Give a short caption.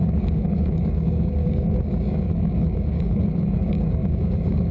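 Steady wind buffeting on the microphone of a camera mounted beside a mountain bike's front wheel, over the hum of its knobby tyre rolling on asphalt.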